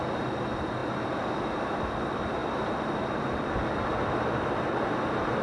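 EMD GP38 diesel locomotives, non-turbocharged 16-cylinder 645 engines, working hard up a grade at the head of a long hopper train: a steady engine roar that grows a little louder about three and a half seconds in. The SD50s trailing them are drowned out.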